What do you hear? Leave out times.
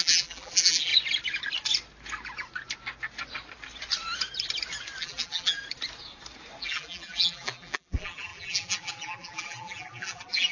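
Budgerigars chattering in quick chirps, squawks and warbles, the kind of budgie chatter played to get a female budgie in the mood to breed.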